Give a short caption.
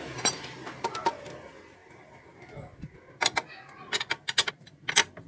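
Light metallic clicks and clinks of a steel T-handle socket wrench on the bolts of a scooter's CVT clutch cover as they are tightened.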